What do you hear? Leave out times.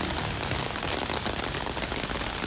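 Heavy rain falling steadily on wet pavement and puddles, an even wash of many drops.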